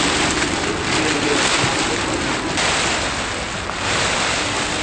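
Tent fabric rustling as it is handled over the pole frame, under a steady rushing noise with a few swells, like wind on the microphone.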